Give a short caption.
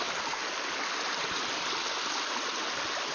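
A small creek running shallow over flat bedrock and stones: a steady, even rush of moving water.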